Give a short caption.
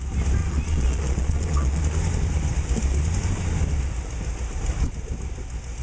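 Rock-crawler buggy engine running at low speed and revving up and down unevenly as the buggy crawls up rock ledges.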